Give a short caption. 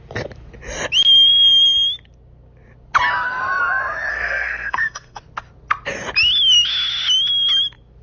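A person's loud, high-pitched squeals and cries as a cat bites their arm.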